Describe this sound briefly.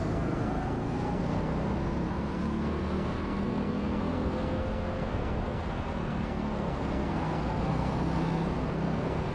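Go-kart engine running.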